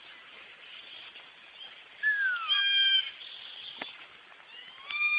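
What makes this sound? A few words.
animal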